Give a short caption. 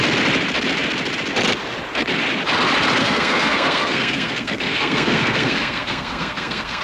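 Long bursts of machine-gun fire mixed with other gunfire, dropping off briefly a few times.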